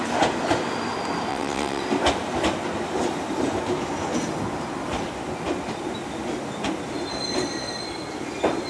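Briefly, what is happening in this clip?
JR East 211 series electric multiple unit arriving and slowing to a stop. Its wheels click over rail joints as it passes.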